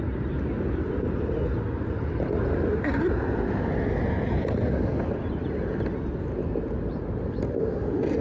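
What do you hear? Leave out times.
Skateboard wheels rolling and carving on a concrete bowl with a steady rumble, broken several times by sharp clacks of the board.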